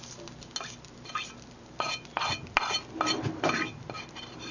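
A metal utensil scraping and clinking against a metal skillet as sautéed daylily buds are pushed out onto a plate, with a cluster of sharp clinks about two to four seconds in.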